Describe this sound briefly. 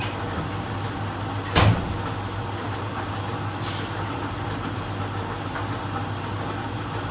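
Miele Professional PT 7186 XL tumble dryer running in its drying phase: steady hum of the drum motor and heating blower with rags tumbling in the drum.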